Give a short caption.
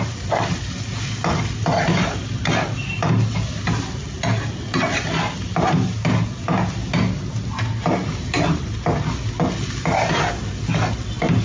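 Metal spatula stirring and scraping cluster-bean fry around a metal pan, with a low sizzle of the frying underneath.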